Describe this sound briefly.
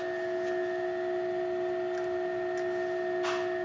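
A few knocks.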